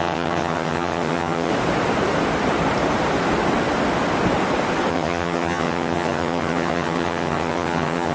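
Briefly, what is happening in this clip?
Steady rush of a flowing trout stream, with three soft knocks along the way.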